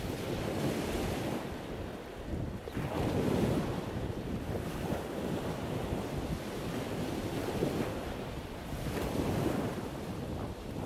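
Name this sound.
wind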